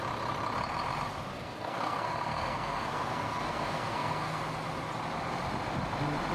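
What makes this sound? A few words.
diesel engine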